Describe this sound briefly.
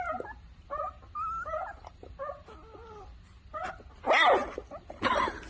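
Newborn Rottweiler puppy whimpering in a string of short, high-pitched squeaky cries.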